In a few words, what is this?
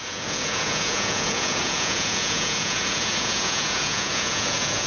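industrial noise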